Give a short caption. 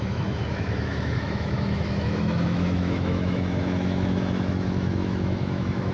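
Log-laden truck running through a hairpin bend.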